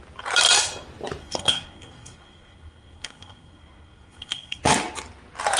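Flip-top plastic cap of an M&M's Minis tube snapping open, followed by the small candy-coated chocolates rattling out into a glass dish. This happens twice, about five seconds apart, each time a sharp snap then a short rattle.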